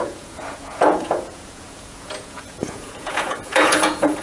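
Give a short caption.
Irregular metallic clicks, clinks and knocks from the cast-iron top casting and height-adjustment handwheel of a Delta DC-380 planer being worked by hand, a few ringing briefly.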